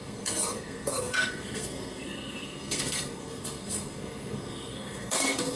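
A metal spoon stirring in a metal kadhai, knocking and scraping against the pan with a few sharp clinks in the first two seconds and lighter ones later. Near the end comes a louder clatter of metal as a steel lid is set on the pan.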